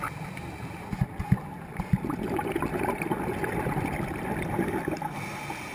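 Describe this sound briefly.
A scuba diver breathing through a regulator underwater.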